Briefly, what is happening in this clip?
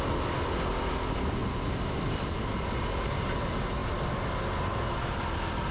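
Motorcycle engine running steadily while riding, its pitch drifting slowly up and down with speed, over continuous wind and road noise on the microphone.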